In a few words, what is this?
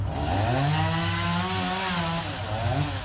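chainsaw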